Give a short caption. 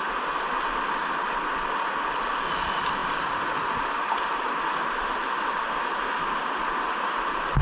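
Steady rushing noise of water.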